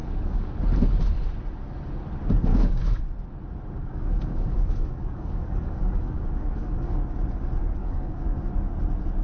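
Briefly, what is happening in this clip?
Steady low rumble of a car driving on city streets, road and engine noise.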